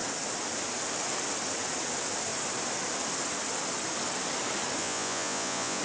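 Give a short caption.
Fast, shallow river water rushing over a boulder riffle and rapids: a steady, unbroken hiss of running water.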